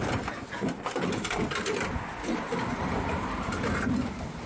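Bubble wrap and plastic film crinkling and rustling as wrapped mini claw machines are handled, with frequent small clicks and knocks.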